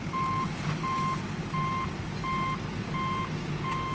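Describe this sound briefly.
Heavy truck engine running with its reversing alarm beeping: one high beep repeated at an even pace over a steady low rumble.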